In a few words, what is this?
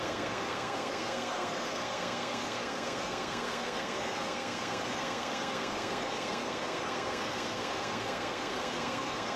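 boring mill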